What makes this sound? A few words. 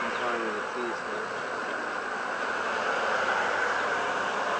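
insect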